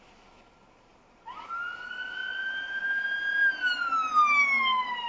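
Siren of a Montreal fire department vehicle arriving on a call, over low road hum. About a second in, it sweeps up quickly, climbs slowly to a high pitch, then falls away slowly in one long wail cycle.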